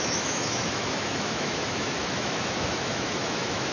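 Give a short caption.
Steady rush of flowing river water, with a bird's short high chirps now and then.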